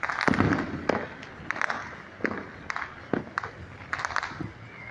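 New Year fireworks and firecrackers going off across a city in many irregular bangs and pops, thickest in the first second.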